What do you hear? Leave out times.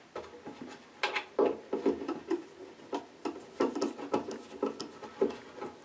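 Small screw being turned by hand with a bit screwdriver into stained wood, cutting its own hole: irregular clicks and short creaks of the threads biting and the bit turning.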